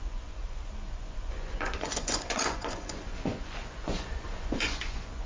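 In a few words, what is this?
clinking objects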